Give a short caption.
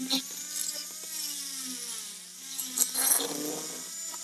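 Handheld rotary tool spinning a small wire wheel, scrubbing paint and crusted grime out of the grooves between the cooling fins of a Thomas 600-8 airbrush compressor's metal housing.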